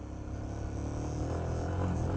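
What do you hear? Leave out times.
Royal Enfield Himalayan's single-cylinder engine running steadily as it rides a sandy dirt track.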